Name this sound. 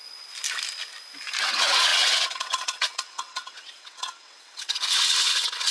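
snail shells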